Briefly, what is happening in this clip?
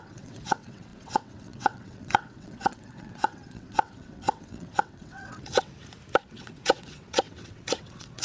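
Cleaver slicing lemongrass thinly on a wooden chopping block.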